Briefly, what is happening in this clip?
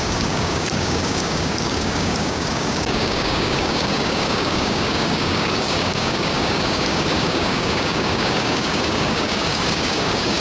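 Steady rush of flowing water in a spring-fed trout stream.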